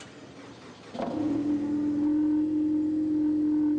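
Ford Mustang EcoBoost's 2.3-litre turbocharged inline-four starting up through its exhaust. A click and about a second of cranking come first, then the engine catches with a brief rev and settles into a loud, steady idle.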